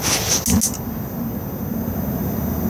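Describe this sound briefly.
Caravan gas oven being lit.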